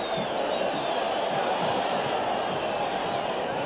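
Large stadium crowd, a steady even din of many voices.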